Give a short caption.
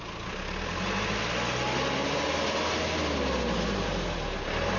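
Backhoe loader's diesel engine running as the machine drives past, its note rising and falling several times.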